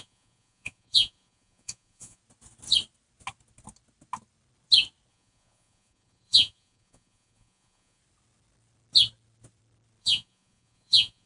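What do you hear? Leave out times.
A small bird chirping.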